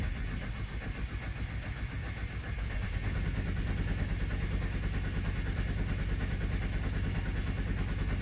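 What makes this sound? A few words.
car engine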